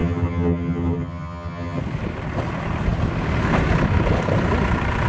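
JCB backhoe loader's diesel engine running, with wind buffeting the microphone; the sound dips briefly and then grows louder about halfway through.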